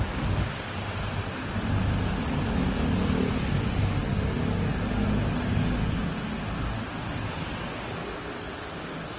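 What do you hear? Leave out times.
City road traffic heard from a vehicle moving in traffic: engines running and cars passing.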